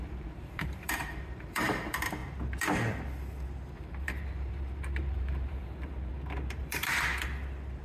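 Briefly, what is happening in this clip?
Irregular sharp clicks and clacks of hand tools on plastic clips, connectors and hose fittings being worked loose in a car's engine bay, as the radiator fan shroud is disconnected.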